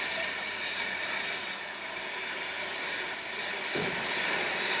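Steam locomotive LMS Jubilee 4-6-0 45596 Bahamas standing in steam on a turntable, giving a steady hiss, with a single thump about four seconds in.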